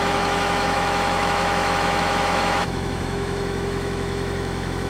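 A motor running steadily, with a hum of several even, unchanging tones. About three seconds in the sound shifts abruptly and a little quieter, and its highest steady tone drops out.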